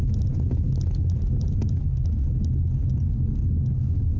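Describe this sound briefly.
Steady low rumble of a Citroen C3 Aircross's turbo-petrol engine and tyres, heard from inside the cabin while driving at low speed.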